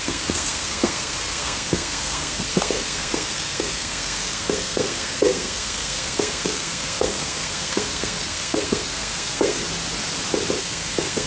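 Marker pen on a whiteboard: faint, quick short strokes and taps, irregular at about two a second, as a circle is shaded with small hatch marks.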